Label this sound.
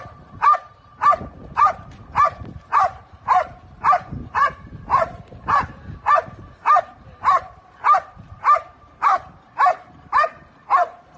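dog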